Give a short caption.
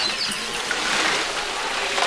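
Wooden hand loom at work.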